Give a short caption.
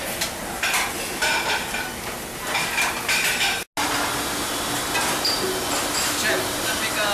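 Busy restaurant kitchen at work: food sizzling on the line amid the clatter of pans, plates and utensils, with indistinct voices in the background.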